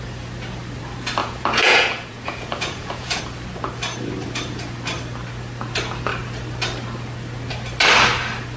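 Light taps and clicks of a spoon against a measuring cup and cardboard cocoa box as cocoa powder is shaken out to measure it, with two louder sharp clattering noises, one about one and a half seconds in and one near the end. A steady low hum runs underneath.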